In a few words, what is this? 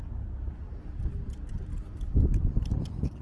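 wind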